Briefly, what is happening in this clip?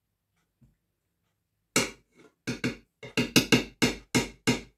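Metal spoon knocking and scraping in a metal cooking pot while shredded marinated cabbage is spooned out into a glass jar.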